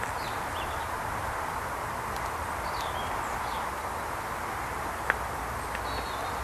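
Outdoor ambience: a steady background hiss and low rumble with a few faint, short bird chirps, and a single sharp click about two-thirds of the way in.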